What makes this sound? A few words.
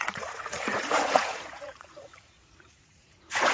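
water splash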